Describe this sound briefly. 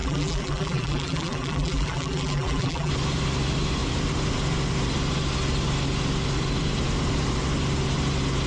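Helicopter engine and rotor running with a steady, unchanging drone and a constant low hum.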